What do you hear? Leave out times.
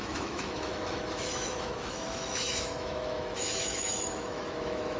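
Passenger cars of a Norfolk Southern office car special rolling past with a steady rumble and high-pitched wheel squeal.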